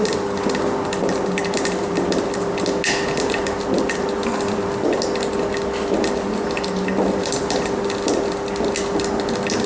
Via Cavallotti, Pavia, Italy - The Silent City I - rain, generator, steps
a very silent Sunday downtown. ligth rain from a gutter mixed with a closeby electric generator, hypnotic sound, few steps in the grey ambience.